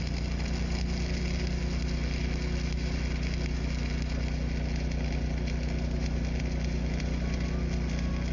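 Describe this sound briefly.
An engine-driven welding machine runs steadily.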